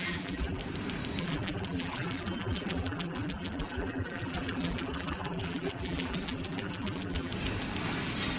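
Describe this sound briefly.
Long freight train's wagons rolling past on steel wheels, with a steady rumbling clatter and rapid ticking from the wheels on the rails.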